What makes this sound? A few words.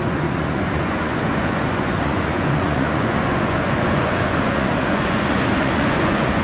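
vehicle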